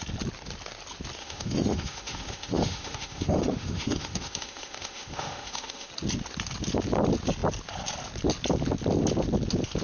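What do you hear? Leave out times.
Several horses walking on a trail, their hooves clip-clopping irregularly on gravel and dirt, heard from the back of one of the horses.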